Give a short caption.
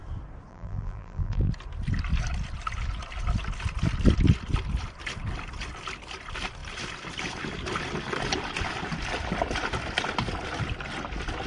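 Engine coolant, a 50/50 mix of antifreeze and deionised water, being poured into a cut-off plastic bottle that serves as a header tank on the expansion tank.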